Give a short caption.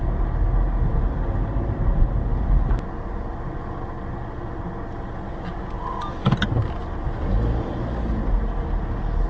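Car driving slowly, heard from inside the cabin.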